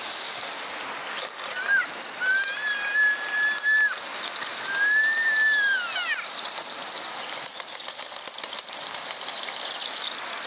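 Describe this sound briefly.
Steady wind-and-sea noise.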